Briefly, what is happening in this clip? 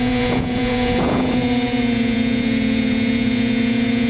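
Spidex V2 multirotor's electric motors and propellers buzzing steadily at a fixed pitch, picked up by the GoPro on board.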